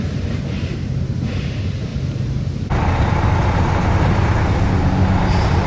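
Street traffic: a steady rumble of a bus and cars going by, with a short hiss just before a brief dropout near the end. Before about 3 s in, a duller, lower rumble.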